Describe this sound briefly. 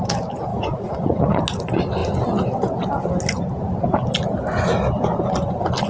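Close-up eating sounds: wet squishing of rice and mutton curry kneaded by hand on a plate, with chewing and many small sharp mouth clicks and smacks.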